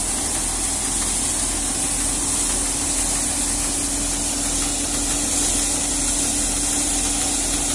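A tractor-driven paddy thresher and the John Deere tractor powering it, running steadily: a constant mechanical drone with one unchanging hum tone.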